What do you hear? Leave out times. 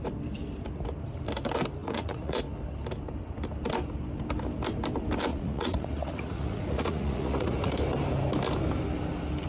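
Husqvarna motorcycle's four-stroke single-cylinder engine idling steadily, with many sharp irregular clicks and ticks over the low running sound.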